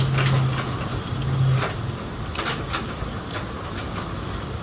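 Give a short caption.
Light metallic clicks and taps of small steel parts being fitted together by hand, with a small hand tool worked into the fixing nut of a miniature lathe's compound slide.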